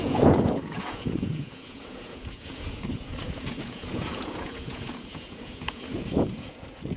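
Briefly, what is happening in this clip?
Mountain bike riding fast over dry leaf-littered dirt singletrack: tyres crunching through leaves.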